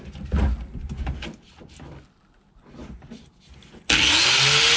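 Handheld angle grinder being picked up and handled against the plastic kayak hull, with a few knocks and clatters, then switched on about four seconds in: a sudden loud hiss with a motor whine rising in pitch as it spins up.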